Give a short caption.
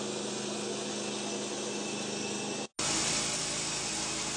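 Portable bandsaw sawmill's small gas engine running steadily while milling cedar.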